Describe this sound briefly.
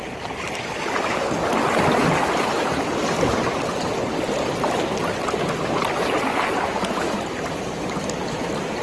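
Sea waves washing up on the shore one after another, each swell rising and falling away.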